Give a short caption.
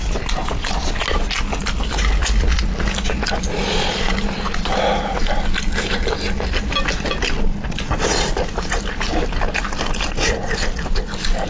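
Close-up eating sounds of a cooked sheep's head: wet chewing and smacking, with many quick irregular clicks as the meat is pulled from the bone by gloved hands.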